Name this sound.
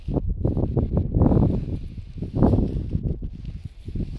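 dog sniffing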